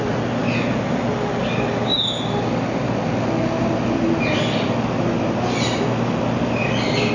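Steady low hum of an indoor exhibit's ventilation, with short high-pitched chirps now and then and a quick run of them near the end.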